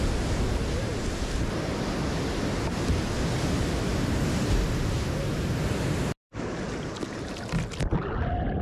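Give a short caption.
Whitewater rapid rushing loudly around a kayak, a dense steady noise of churning water.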